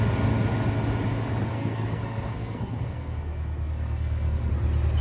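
A steady low engine drone with a haze of noise over it. It eases off around the middle and builds up again near the end.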